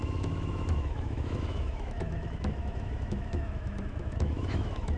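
Adventure motorcycle's engine running at low revs while it is ridden off-road over a rough dirt track. The engine note rises and falls a little as the throttle is worked.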